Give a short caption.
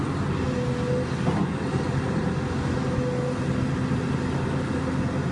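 SANY crawler excavator's diesel engine running steadily under working load as it digs and swings soil into a dump truck.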